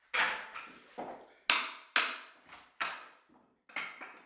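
A quick series of about eight sharp wooden knocks and clacks in four seconds: flood-damaged, stapled-down hardwood flooring strips being pried up with a steel crowbar and broken pieces landing on the subfloor.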